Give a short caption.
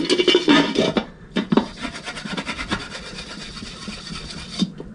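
Dry #0000 steel wool scrubbed back and forth on a VW hubcap's rusty, pitted chrome, scouring off the rust.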